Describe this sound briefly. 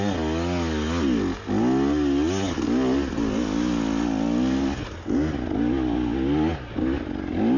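Two-stroke KTM 300 TBI enduro motorcycle engine revving hard and unevenly, the throttle opened and shut over and over with short dips.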